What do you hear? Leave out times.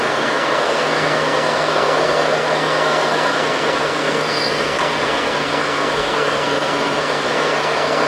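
Upright vacuum cleaner running steadily as it is pushed over carpet, a constant motor whirr with a low hum.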